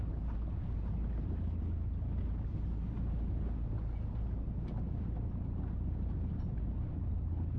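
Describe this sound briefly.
Small fishing boat's engine running steadily with a deep hum.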